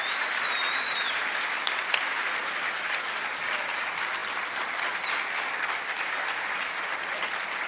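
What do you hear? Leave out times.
Audience applauding steadily in a hall.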